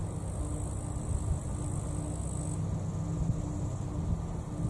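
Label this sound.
insect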